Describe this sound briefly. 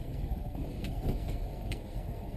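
Moskvich 408's four-cylinder engine heard from inside the cabin.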